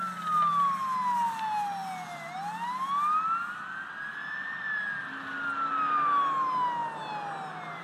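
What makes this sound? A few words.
siren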